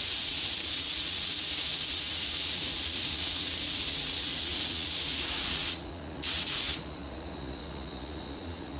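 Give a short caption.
Compressed-air paint spray gun laying clearcoat.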